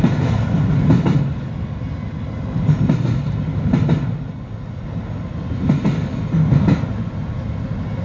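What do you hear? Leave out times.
Freight train of autorack cars rolling past: a steady low rumble of steel wheels on rail with clickety-clack, rising and falling repeatedly as the cars go by.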